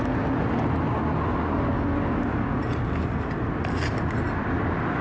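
Steady low background rumble and hiss, with a couple of faint scratchy clicks about two and a half and three and a half seconds in as fingers press potting soil around an amaryllis bulb.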